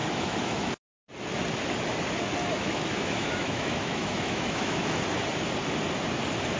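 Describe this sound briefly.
Whitewater rapids rushing steadily: a loud, even wash of churning water.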